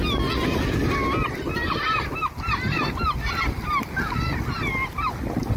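A flock of gulls calling: many short, arching cries, overlapping at several a second, that fade out about five seconds in. Wind rumbles on the microphone underneath.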